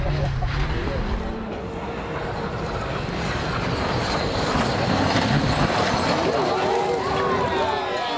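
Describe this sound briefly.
Rally cars driven flat out on a loose dirt stage, passing one after another in short clips. Their engines rev up and drop back through gear changes, and the tyres slide in the dirt.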